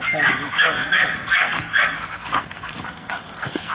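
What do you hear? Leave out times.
Dog barking and yipping in play, in several bouts with short pauses between. Scattered sharp clicks and knocks run through it.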